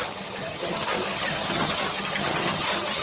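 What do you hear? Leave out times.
Automatic vertical form-fill-seal pouch packing machine running.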